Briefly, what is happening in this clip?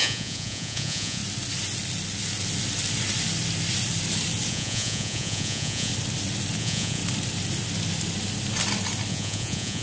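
Chicken tocino sizzling steadily as it fries in a nonstick pan, over a steady low hum.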